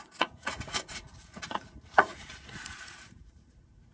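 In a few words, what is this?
hand tools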